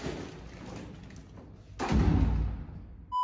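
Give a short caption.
Rustling of a paper-wrapped bouquet being handled.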